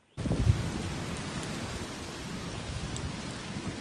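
Steady rushing noise with a low rumble underneath, starting abruptly about a third of a second in after near silence.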